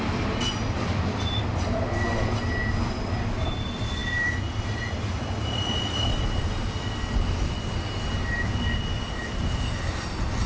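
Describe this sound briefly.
Train rolling past with a steady low rumble of the cars, its wheels squealing in thin high tones that come and go, with a few brief clanks.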